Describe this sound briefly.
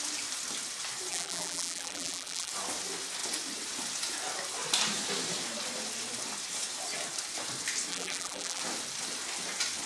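Steak sizzling in a hot pan: a steady frying hiss, with occasional sharp clicks.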